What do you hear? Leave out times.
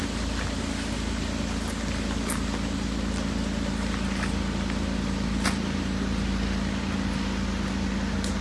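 An engine drones steadily at a low, even pitch, without revving.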